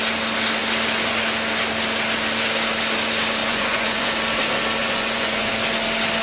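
Hydraulic baler running: steady mechanical noise with a constant low hum.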